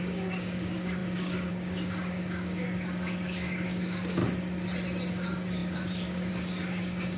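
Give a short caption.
A steady low hum with faint background noise.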